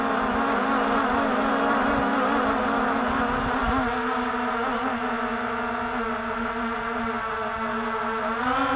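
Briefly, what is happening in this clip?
Walkera TALI H500 hexacopter's motors and propellers whining steadily, heard from its onboard camera, with wind rumbling on the microphone.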